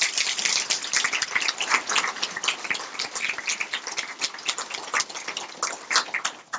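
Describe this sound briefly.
Audience applause.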